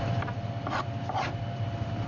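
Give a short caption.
Steady low mechanical hum of kitchen machinery.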